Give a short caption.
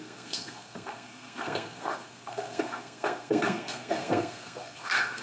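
A person swishing liquid mouth rinse around in the mouth with closed lips: a string of short, irregular wet sloshing and squelching sounds.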